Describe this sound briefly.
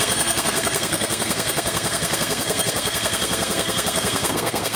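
Military helicopter heard from inside the cabin: steady engine whine over the dense noise of the rotor, with the blades' rapid, even beat. The sound shifts abruptly a few times, at cuts between shots.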